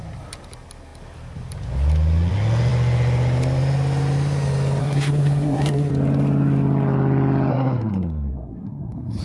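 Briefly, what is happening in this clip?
Off-road 4x4 engines revving hard in repeated bursts as they push through deep snow, the pitch rising and falling with each rev.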